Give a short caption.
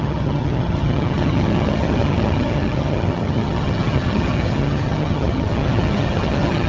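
Container freight train's wagons rolling past at close range: a steady rumble and clatter of steel wheels on the rails.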